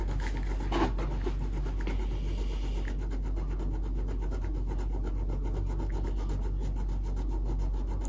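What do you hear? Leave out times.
Felt-tip marker scribbling back and forth on paper while colouring in, over a steady low hum.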